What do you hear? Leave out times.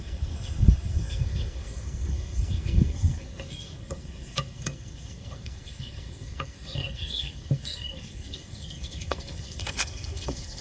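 Outdoor ambience: an uneven low rumble on the microphone for most of the first two-thirds.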